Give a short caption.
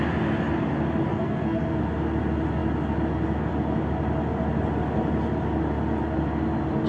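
Interior of a LiAZ 6213.65 articulated city bus driving at highway speed: a steady drone of engine and drivetrain over tyre and road noise. Several humming tones hold steady.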